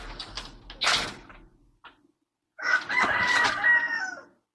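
A rooster crows once, a single long pitched call of about a second and a half, starting about three seconds in. Before it come a few clattering knocks, the loudest a sharp one about a second in.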